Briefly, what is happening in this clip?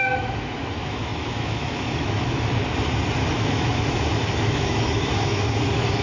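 Electric freight locomotive and train running on the yard tracks.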